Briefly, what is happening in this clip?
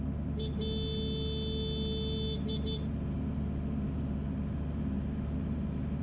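Excavator's diesel engine running steadily, heard from inside the cab.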